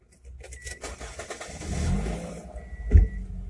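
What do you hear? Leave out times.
Low vehicle rumble heard from inside a car.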